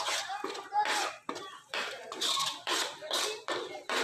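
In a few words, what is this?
spoon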